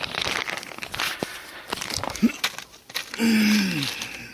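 Small plastic bag crinkling and rustling while black plastic push clips are tipped out of it, with many small clicks and taps. About three and a half seconds in, a person's voice gives a short falling sound.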